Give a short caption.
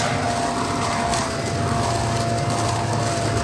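Toro Ultra electric blower vac in vacuum mode, its motor running with a steady whine while it sucks up leaves, with frequent crackles and sharp clicks as leaves and sticks are drawn through and shredded.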